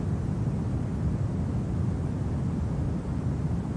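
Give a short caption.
Steady pink noise: an even, unchanging rushing hiss weighted toward the low end.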